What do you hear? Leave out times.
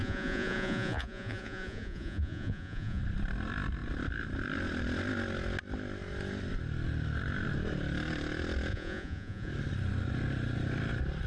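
Racing ATV engine revving hard and easing off again and again, with knocks and clatter from the machine over rough ground.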